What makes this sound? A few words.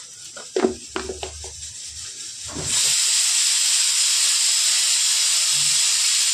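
pressure cooker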